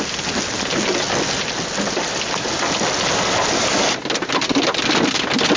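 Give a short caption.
Heavy hail of about an inch across pouring down and striking, a dense steady clatter. In the later part many separate sharp hits stand out.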